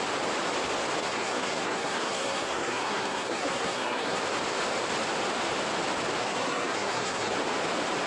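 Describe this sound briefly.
Steady, unbroken rushing of ocean surf.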